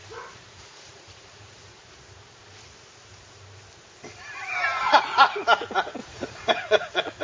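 Weimaraner puppies yapping at a bird pulled on a cord. A drawn-out high yelp starts about four seconds in, followed by a quick string of short yips, about four a second, that stops just before the end.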